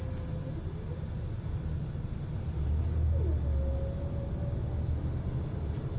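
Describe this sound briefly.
Scania L94IB bus heard from inside the cabin while driving.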